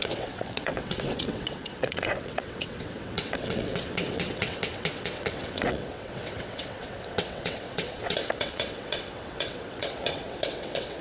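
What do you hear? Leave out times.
Paintball markers firing.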